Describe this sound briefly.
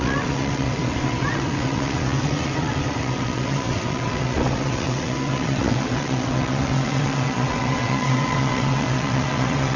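Motorboat engines running steadily at cruising speed, a constant low drone over the rush of water and wake along the hull.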